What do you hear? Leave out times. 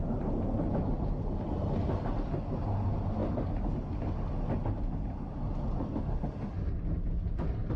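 Narrow-gauge heritage railway train running along the track, heard from the rear carriage: a steady rumble of wheels on rails with scattered sharp clicks of wheels over rail joints.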